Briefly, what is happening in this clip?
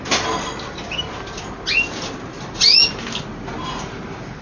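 A bird calling outdoors: about half a dozen short, sharp rising chirps at irregular intervals.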